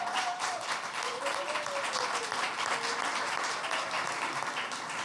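Audience applauding, the individual claps distinct rather than a dense roar.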